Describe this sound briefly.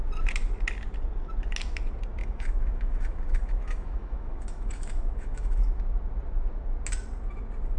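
Light metal clicks and clinks of steel spring collets and a collet nut being handled by hand as a collet is taken out and pressed into the nut. The clicks come irregularly over a steady low hum.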